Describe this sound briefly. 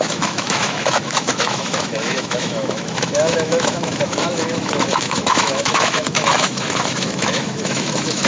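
Horses' hooves striking hard dirt in an irregular run of thuds as several horses walk, trot and prance about, with faint voices in the background.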